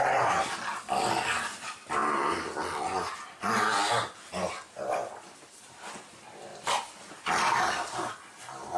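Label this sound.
dog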